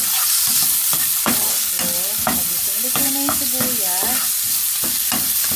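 Diced onions sizzling in butter in a nonstick frying pan, stirred with a spatula that clicks sharply against the pan several times.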